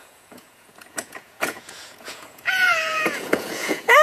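Light plastic knocks and clatter as a toddler climbs into a plastic ride-on roller coaster car. About two-thirds of the way in, the car starts rolling down the hollow plastic track with a rumble, and a child's high squeal rises over it, falling slightly in pitch.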